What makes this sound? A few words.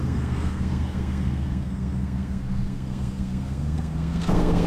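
4WD engine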